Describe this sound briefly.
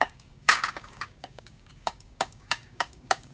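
Cleaver chopping the tips off snail shells on a wooden chopping board.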